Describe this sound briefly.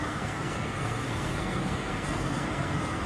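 Car driving along a snow-packed road: steady engine and tyre noise at an even level, with a few faint clicks.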